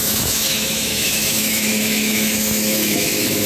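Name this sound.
air valve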